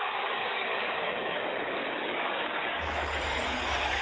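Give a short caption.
Train horns sounding as trains approach and pass.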